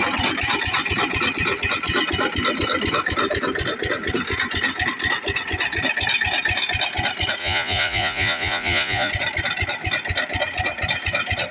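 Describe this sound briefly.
Kranti single-cylinder diesel pump-set engine running steadily and driving a water pump, with an even, rapid chugging beat.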